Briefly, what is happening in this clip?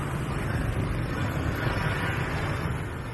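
Heavy city traffic, many motorbike and car engines running together in a steady drone with a strong low rumble.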